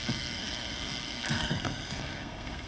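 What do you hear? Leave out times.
Pistol-grip soldering gun picked up with a couple of knocks.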